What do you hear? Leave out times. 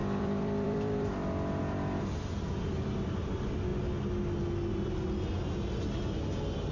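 Twin-turbo LS V8 of a drag-race Camaro, heard from inside the caged cabin.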